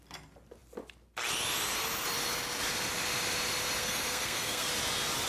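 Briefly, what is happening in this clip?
A DeWalt 4.5-inch angle grinder with a cutting wheel cuts through the weld holding a steel bumper to a vehicle frame. After a few faint handling sounds.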